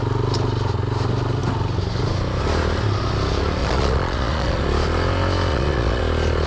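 Motorcycle engine running at low speed, a steady low rumble whose pitch wavers slightly up and down in the second half.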